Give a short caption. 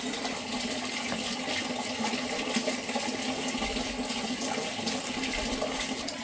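Steady rush of running water, with a few light clicks of chopsticks and bowls.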